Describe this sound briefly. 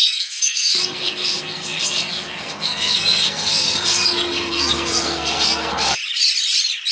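Birds chirping: a quiet, steady chorus of many small, high chirps.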